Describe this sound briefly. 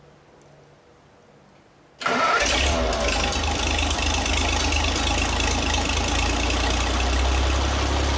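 1950 Oliver 77 row-crop tractor's six-cylinder engine cold-started.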